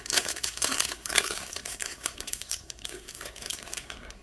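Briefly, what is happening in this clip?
Metallic foil wrapper of a football trading card pack being torn open and crumpled in the hands.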